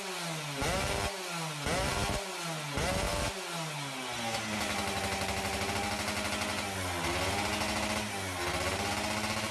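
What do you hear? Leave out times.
Yamaha F1ZR underbone's 116 cc two-stroke race engine being revved.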